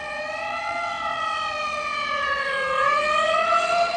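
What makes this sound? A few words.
fire engine siren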